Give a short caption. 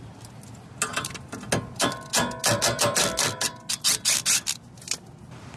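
Hand tools working on a pickup truck's front suspension: metal clinks and several bursts of rapid, ratchet-like clicking.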